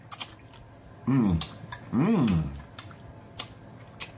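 A man eating: scattered sharp clicks of chewing, lip-smacking and a fork on a plate, with two louder hums of enjoyment, 'mmm', each falling in pitch, about a second and two seconds in.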